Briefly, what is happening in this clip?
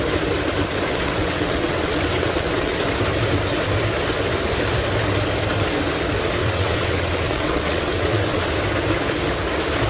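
Tubewell water gushing steadily from a wide outlet pipe into a concrete tank, a constant rushing splash, with a low engine-like hum underneath.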